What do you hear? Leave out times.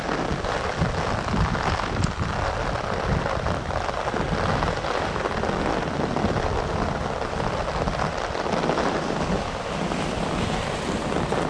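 Heavy rain hissing down while strong wind gusts buffet the microphone in deep rumbling surges.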